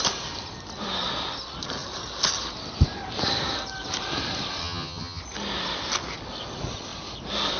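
Purple sprouting broccoli being picked by hand: leaves rustling and a few short, sharp snaps of spears breaking off, the loudest about three seconds in.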